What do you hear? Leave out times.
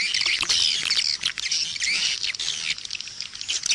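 Recorded edible-nest swiftlet calls: a dense, unbroken chatter of rapid twittering chirps, the 'outside' lure call played to draw swiftlets into a bird-nest house.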